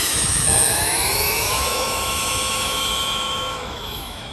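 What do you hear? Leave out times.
HG P601 6x6 RC crawler's electric motor and gearbox whining at full throttle on a speed run.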